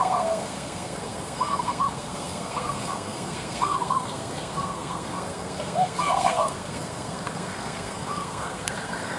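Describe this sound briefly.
Spotted doves cooing.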